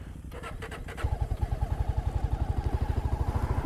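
Motorcycle engine idling with an even, pulsing beat that grows louder about a second in.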